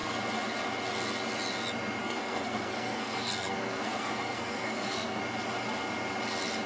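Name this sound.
wood lathe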